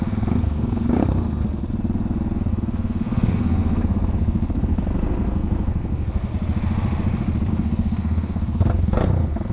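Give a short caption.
Motorcycle engine running steadily at low revs close up, the bike creeping along a rough dirt trail.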